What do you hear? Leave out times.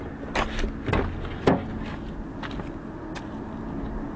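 Three short, sharp clicks and knocks, the last the loudest, over steady outdoor background.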